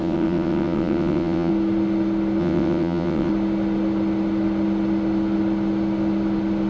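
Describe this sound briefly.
Hot air rework station blowing.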